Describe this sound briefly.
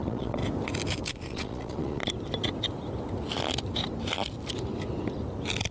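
Small handmade carbon-steel bushcraft knife shaving curls off a peeled wooden stick.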